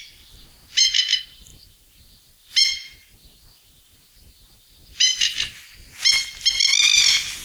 Coomba Park NSW, Australia - Magpie calling
Two magpies communicating from two locations less than 20 metres apart. Recording taken by the lake at Coomba Park using an M-Audio Microtrack II stereo recorder.